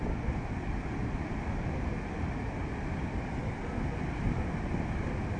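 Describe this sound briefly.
Muddy floodwater of a flash flood rushing and churning down a river channel.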